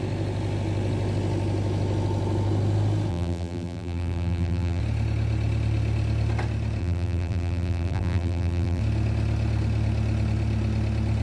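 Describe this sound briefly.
Diesel engine of a JCB 3DX backhoe loader running steadily under the operator's control.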